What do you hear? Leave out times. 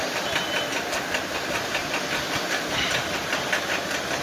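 Egg and vegetable fritters frying in hot oil in a nonstick paniyaram pan over a medium flame: a steady sizzle with dense fine crackling.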